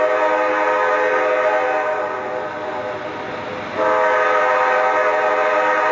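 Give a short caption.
Multi-note air horn of a CSX coal train's lead locomotive blowing four blasts, long, long, short, long, the grade-crossing signal, as the train approaches.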